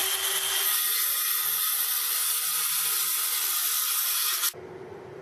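Craftsman corded circular saw running and cutting through a wooden board, a loud steady whine and cutting noise that stops abruptly nearly four and a half seconds in.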